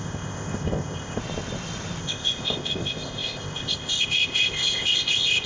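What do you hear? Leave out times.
Motorcycle ride in group traffic: a steady low engine and wind rumble.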